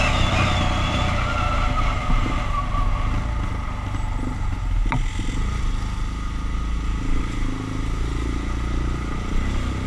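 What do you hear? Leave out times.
Motorcycle engine running while riding through slow traffic.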